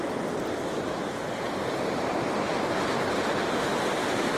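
Surf washing and breaking on an ocean beach in a steady rush, with some wind on the microphone.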